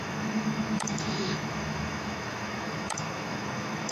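Two sharp computer mouse clicks about two seconds apart, over near silence.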